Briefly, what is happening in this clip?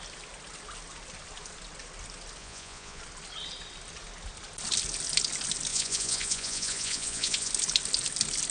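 Creek water running.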